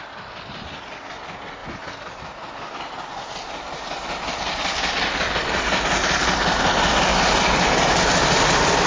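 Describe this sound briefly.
LNER A4 class three-cylinder Pacific steam locomotive 60019 Bittern and its train of coaches passing at speed.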